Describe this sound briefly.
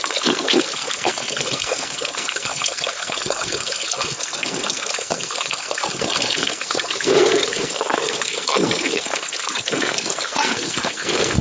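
Gir cow drinking whey from a hand-held plastic bucket, with irregular slurping and splashing gulps.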